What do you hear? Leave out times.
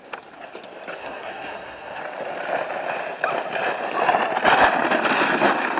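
Blue plastic sled sliding down packed snow with a child aboard.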